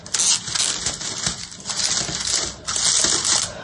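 Mesh netting crinkling and rustling as it is bunched up in the hands, in irregular bursts, loudest about half a second in and again near the end.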